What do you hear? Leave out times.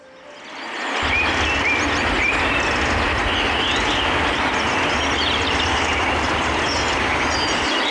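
Outdoor ambience.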